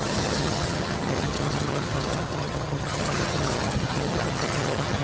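Sea surf washing against shore rocks, mixed with wind buffeting the microphone: a loud, steady rushing noise.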